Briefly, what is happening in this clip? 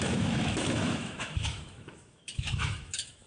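Aerial fireworks going off.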